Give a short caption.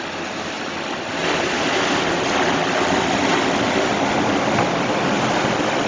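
Steady rush of wind and water.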